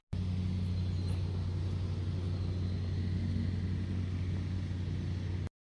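A steady low mechanical hum at a constant pitch. It starts abruptly just after the beginning and cuts off abruptly shortly before the end.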